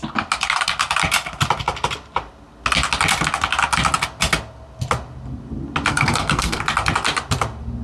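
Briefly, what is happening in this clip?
Computer keyboard typing in four bursts of rapid keystrokes as words are entered.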